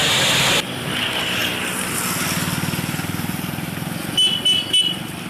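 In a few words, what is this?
vehicle engine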